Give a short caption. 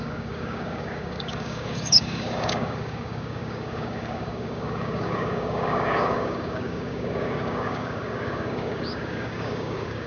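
Distant motorboat engine running with a low, steady drone across the river.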